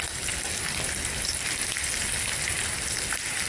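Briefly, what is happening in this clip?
Bacon sizzling in a frying pan on a small camp stove.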